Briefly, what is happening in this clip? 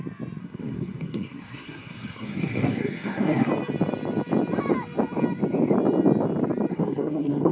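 A foam RC jet's Super Mega Jet electric motor and 7x5 propeller whining as the plane makes a pass.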